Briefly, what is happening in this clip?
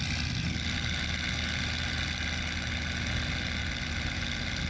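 Propeller fighter's V-12 engine and propeller droning steadily in flight, with wind rush, heard from inside the cockpit.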